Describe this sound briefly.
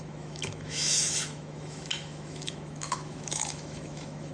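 A person eating Thai boat noodle soup: a string of short slurps of noodles and broth, with chewing and sharp mouth clicks between them. A steady low hum runs underneath.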